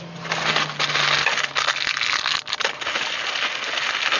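Plastic packaging crinkling and rustling as hands rummage through it in a cardboard box, starting about half a second in, with a few light clicks.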